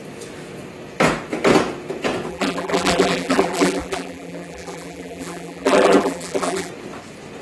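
Hands fumbling with a refrigerator's water filter and its fittings: irregular clicks, knocks and rustles in short clusters, the loudest knock about five and a half seconds in.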